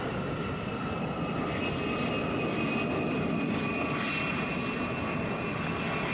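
Jet engines running: a steady high turbine whine over a continuous rumble, swelling a little around the middle.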